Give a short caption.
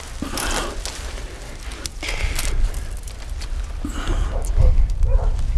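Wire being wrapped and pulled tight around a bundle of cut twigs to bind a broom: twigs rustling and creaking, wire scraping and clinking.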